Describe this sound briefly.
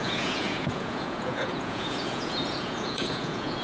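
Crusty olive bread of a cut sandwich being handled and pulled apart, giving a few sharp crackles and clicks.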